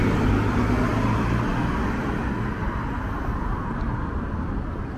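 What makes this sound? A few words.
car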